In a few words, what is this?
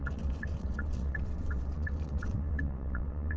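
turn signal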